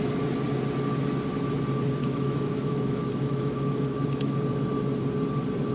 recording taken outside behind the Center for the Arts, by an air vent and water main on a wet and rainy day
Allentown, PA, USA, 9 December 2014, ~14:00